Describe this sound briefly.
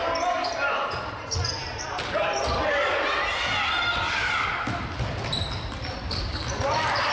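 Basketball bouncing on a hardwood gym floor as players dribble during live play, among overlapping shouts and chatter from players and spectators, echoing in the large hall.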